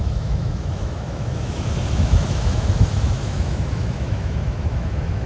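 Big Atlantic surf breaking and washing over a rocky shore, with wind buffeting the microphone in a low rumble. A surge of hissing spray and foam swells about one and a half seconds in and fades again.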